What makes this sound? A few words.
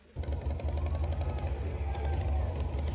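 loudspeaker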